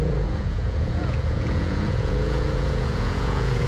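ATV engine running hard in deep mud, its revs rising and falling unevenly over a heavy low rumble.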